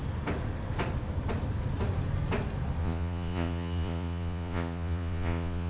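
Fingernail clicks from picking nits out of wet hair: a run of small sharp clicks, irregularly spaced about two a second.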